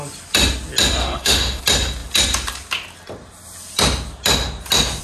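Hammer striking a chisel into a plastered brick wall: six sharp, ringing metallic blows at about two a second, a pause of about a second, then four more.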